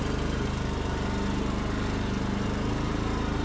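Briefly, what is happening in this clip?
Tractor engine running steadily as it drives, its pitch drifting up and down slightly.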